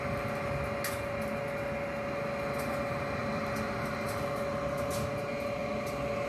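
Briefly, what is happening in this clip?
Steam boiler plant machinery running.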